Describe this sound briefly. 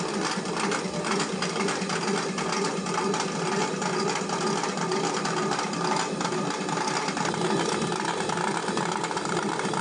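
Water-powered stone flour mill running: the turning millstone grinds grain with a loud, steady, rapid clatter, as the grain feeder rattles against the stone.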